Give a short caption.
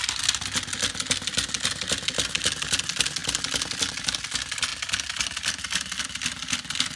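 Chubby Puppies Dalmatian toy waddling: its small battery-driven mechanism whirs with rapid, even plastic clicking.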